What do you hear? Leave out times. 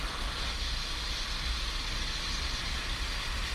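Go-kart engine running under way, with heavy wind rumble on the onboard microphone.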